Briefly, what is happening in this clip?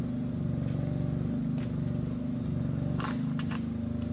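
A steady low motor-like drone.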